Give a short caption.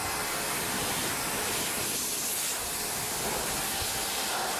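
Pressure washer spraying water onto a tractor's bodywork: a steady hiss of spray over the even whine of the washer's motor and pump.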